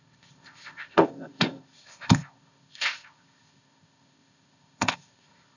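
Handling noise at a desk: five short knocks and clicks, the loudest about five seconds in.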